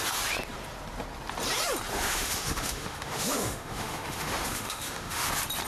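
Air annex canvas rustling and its zip running as the annex is hauled along the camper trailer by a cord, in four or five surging pulls.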